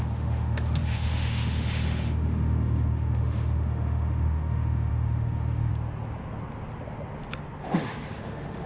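An engine idling with a steady low rumble that drops away about five and a half seconds in. A brief sharp sound comes near the end.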